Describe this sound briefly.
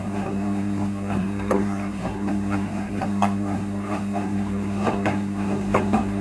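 Midea front-loading washing machine's motor running with a steady hum as it turns the drum and tumbles a wet blanket, with many light knocks and clicks from the load.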